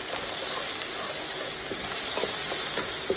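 Finely chopped cabbage and capsicum sizzling in hot oil in a stainless steel pan while a spatula stirs them, with scattered small pops and scrapes over a steady hiss.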